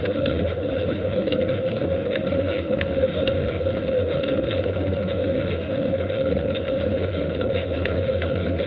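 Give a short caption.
Steady rushing noise of wind and road travel picked up by a camera moving up a paved road, with faint ticks here and there.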